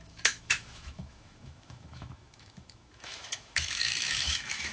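Plastic toys being handled: two sharp clacks about half a second in, a few faint knocks, then about a second and a half of loud rustling, scraping noise past the middle.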